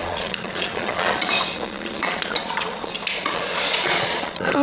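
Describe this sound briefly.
Cutlery clinking and scraping against a soup bowl in a run of scattered clicks, with some stirring of liquid.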